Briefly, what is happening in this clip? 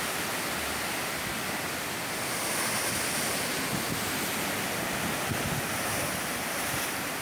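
Rough sea surging and breaking against shoreline rocks.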